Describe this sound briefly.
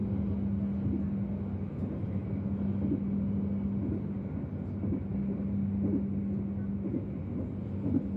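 Passenger train running at speed, heard from inside the carriage: a steady hum over a rumble.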